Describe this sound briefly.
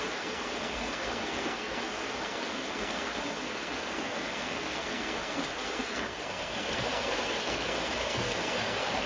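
A mountain valley stream running steadily.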